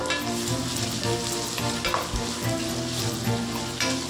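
Sliced onions sizzling and frying in hot oil in a stainless steel pot as they are stirred with a wooden spatula. There are two sharp knocks, about two seconds in and again near the end.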